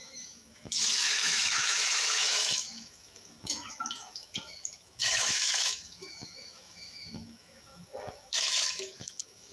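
Liquid poured into a pressure cooker over cluster beans, in three pours: a long one about a second in, then two short ones.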